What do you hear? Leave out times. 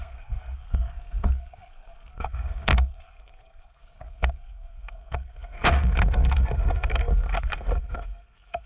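Muffled underwater sound picked up through a camera held below the surface of a river: a steady hum with faint water noise.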